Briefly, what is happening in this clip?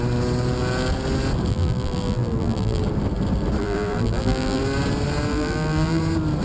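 The onboard 125 cc motorcycle's engine pulling up through the revs and dropping back several times as the rider shifts gear and eases off for bends, with wind rushing over the microphone.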